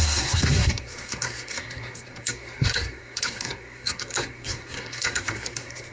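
Hard plastic toy store frame being handled while twist ties are undone from its doors. There is a louder knock and rustle about half a second in, then scattered small plastic clicks and taps.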